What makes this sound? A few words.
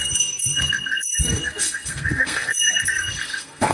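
footsteps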